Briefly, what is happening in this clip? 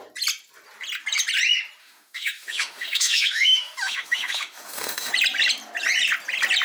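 A small flock of caged budgerigars chirping and chattering, with many short overlapping calls.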